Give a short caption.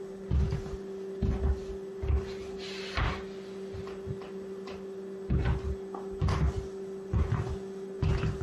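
Studded soccer cleats (Adidas F10 TRX FG) stepping and tapping on a laminate floor.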